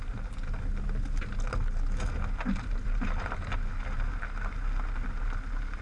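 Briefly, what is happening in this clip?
Land Rover Freelander 2 driving over a gravel track, heard from right beside the front wheel: a steady low rumble of tyre on gravel with wind on the microphone, and sharp clicks of stones flicked against the body.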